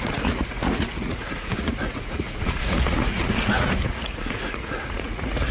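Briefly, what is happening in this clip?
Mountain bike rattling over a rough, rooty trail.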